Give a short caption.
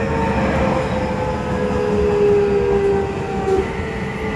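Odakyu 3000-series electric train with a Mitsubishi IGBT VVVF inverter, heard from inside a motor car: wheel-on-rail rumble with the inverter and traction-motor whine falling steadily in pitch as the train slows.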